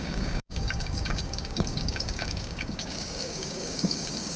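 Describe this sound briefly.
Hot oil sizzling and crackling in a clay pot over a wood fire.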